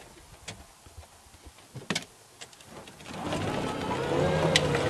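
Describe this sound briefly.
Golf cart's drive motor whining while it moves over rough ground, with scattered knocks and rattles from the cart.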